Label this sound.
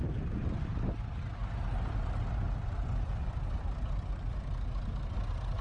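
tractor engine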